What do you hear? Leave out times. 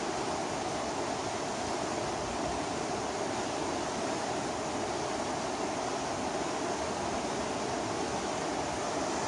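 Water pouring over a low concrete weir on a canal and churning in the pool below: a steady, unchanging rushing noise.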